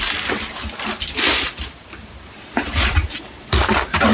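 Hands rummaging in a cardboard box and handling cables packed in zip-top plastic bags: rustling in four short, irregular bursts.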